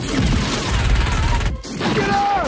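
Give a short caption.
MAC-10 submachine gun fire from a film soundtrack: long, very rapid bursts broken by short pauses.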